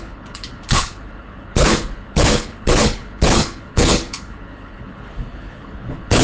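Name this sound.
airsoft pistol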